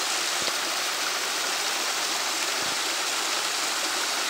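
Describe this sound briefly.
A small creek waterfall cascading over stepped rock ledges, with a steady sound of splashing, flowing water.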